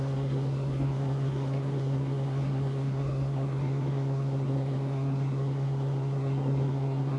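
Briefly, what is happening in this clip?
Robinson R44 helicopter in flight, heard from inside the cabin: the loud, steady drone of its six-cylinder Lycoming piston engine and rotors, led by a strong low hum that holds one pitch.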